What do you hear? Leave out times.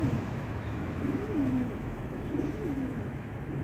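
Pigeons cooing.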